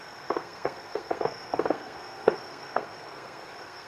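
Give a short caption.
Distant fireworks going off in irregular clusters of sharp cracks and pops, heard across the city.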